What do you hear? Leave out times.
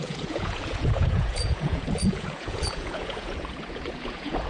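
Water sloshing and splashing around a kayak's hull, coming in irregular swells of low rushing noise.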